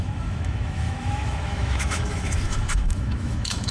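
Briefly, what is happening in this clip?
Hand tools on an oil drain plug: a socket and extension.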